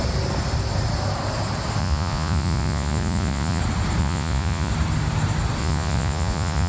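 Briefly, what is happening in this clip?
Steady, high-pitched insect chorus that holds unbroken throughout, over a constant low rumble.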